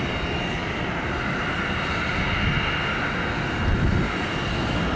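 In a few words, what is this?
jet airliner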